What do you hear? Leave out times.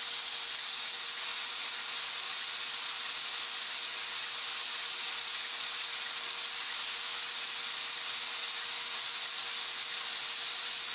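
Steady high whir of a small electric motor turning a Lego model steam engine's crank, connecting rod and valve gear, with a constant hum under it.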